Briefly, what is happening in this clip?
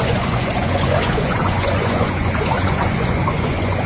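Muddy water flowing fast down an earthen channel and churning in a concrete-block inlet chamber of a farm pond: a steady rushing of water, with a constant low hum underneath.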